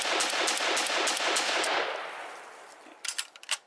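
Hill & Mac Gunworks CETME-L roller-delayed 5.56 NATO rifle fired in a rapid semi-automatic string, about five shots a second. The string stops about two seconds in, and the echo dies away. A few sharp clicks follow near the end.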